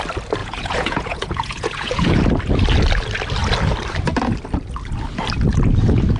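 Choppy saltwater sloshing and splashing right against a water-level camera while wading, with wind on the microphone. It swells into louder, heavier stretches about one and a half seconds in and again toward the end, with a few small knocks.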